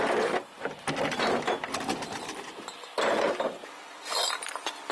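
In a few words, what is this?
gravel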